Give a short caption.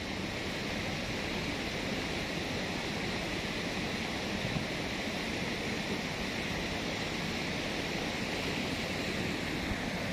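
Cold lahar mudflow from Mount Semeru rushing down a river channel: a steady, heavy rushing noise of muddy water and sediment.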